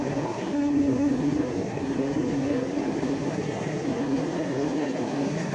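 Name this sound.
train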